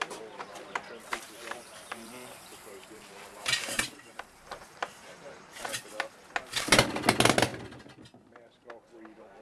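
Old two-cylinder marine engine, fuelled through a gas-soaked rag instead of a carburettor, being cranked and firing in loud irregular pops: a short burst about three and a half seconds in and a louder cluster of several pops about six and a half seconds in, as it catches briefly without running on.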